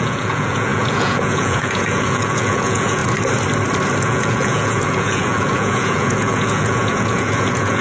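Whole spices (green cardamom, cloves, cinnamon and cumin seeds) sizzling steadily as a tempering in hot butter and oil in a kadai. A wooden spatula stirs them, giving a few light taps and scrapes.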